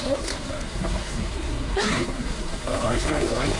A walk through the city - A walk through the city The Hague (part 7)
13 January